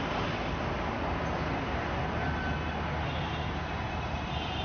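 Steady background noise of road traffic and site machinery, with a low, even engine-like hum underneath.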